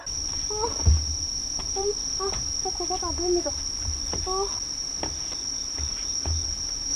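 Steady, high-pitched chirring of night insects, with a few short startled cries from a woman and several low thumps as she jumps up, startled by a cicada.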